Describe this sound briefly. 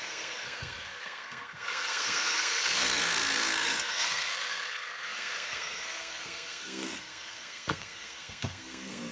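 Handheld electric power tool run in three bursts, its motor whining up to speed, holding and winding down each time.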